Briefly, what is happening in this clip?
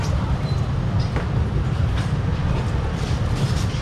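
A steady low rumble with scattered clicks and knocks, and a few faint, brief high chirps or squeaks.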